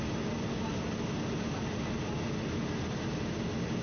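Steady running noise of a wooden-bodied railway passenger carriage moving at about 60 km/h, heard from inside with the windows open.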